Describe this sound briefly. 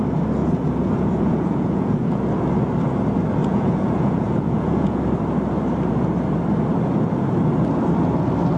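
Steady cabin noise of an Airbus A340-313 airliner in flight: an even, deep rush of airflow and the drone of its four CFM56 engines, unchanging throughout.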